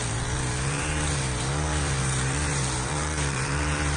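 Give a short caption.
Stihl gas string trimmer running as it cuts tall grass, heard from a distance.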